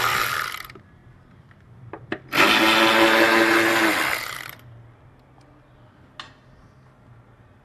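Cordless power tool spinning a 10 mm socket, run in two bursts of about two seconds each with a motor whine, backing off the small nuts that hold the wheel-well liner. A few light clicks come between and after the bursts.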